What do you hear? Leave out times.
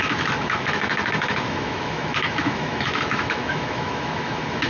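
Typing on a compact mechanical keyboard.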